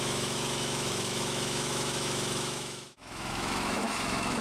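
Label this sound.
water pump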